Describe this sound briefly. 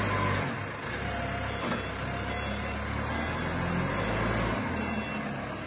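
Small SYZG wheel loader's diesel engine running under load as it drives its bucket into a sand pile and lifts a full scoop. The engine note shifts a few times along the way.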